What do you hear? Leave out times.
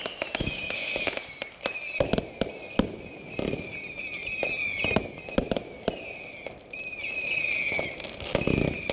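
Fireworks firing in quick succession: shot after shot launches and bursts in a steady stream of bangs and crackles. A high, wavering whistle-like tone runs underneath throughout.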